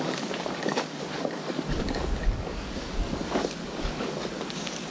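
Crackling and rustling of dry, dead bracken fronds as something moves through them, in many small irregular snaps. About one and a half seconds in, wind buffets the microphone with a low rumble for a couple of seconds.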